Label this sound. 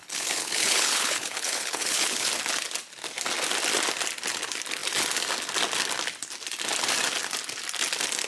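plastic packaging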